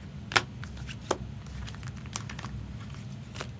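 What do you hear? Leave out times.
Sharp clicks and taps of trading cards and rigid plastic card holders being handled on a desk, about a dozen scattered through, over a steady low hum.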